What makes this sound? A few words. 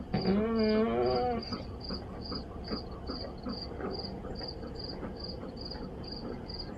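cricket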